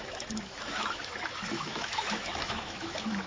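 Water lapping and trickling against the side of a drifting boat.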